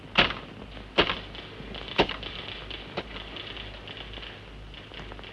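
Manual typewriter keys striking the paper: three heavy single strokes about a second apart, then a faster, steady clatter of typing.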